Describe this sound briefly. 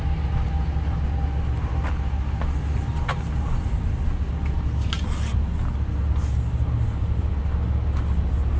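Steady low rumble of idling vehicle engines.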